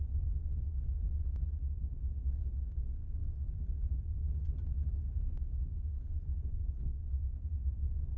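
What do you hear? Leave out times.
Steady low rumble inside a van's cabin as it drives slowly on a smooth dirt road: engine and tyre noise, with a few faint ticks now and then.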